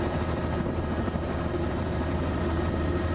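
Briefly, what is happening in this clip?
Helicopter engine and rotor running steadily, heard inside the cabin, as it takes off: a constant high whine over a loud low drone.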